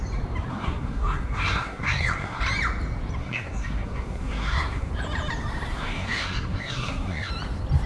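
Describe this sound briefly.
Yellow-headed amazon parrots squawking again and again, a string of harsh calls that rise and fall in pitch, from birds in an aggressive mood after a fight at the nest hole.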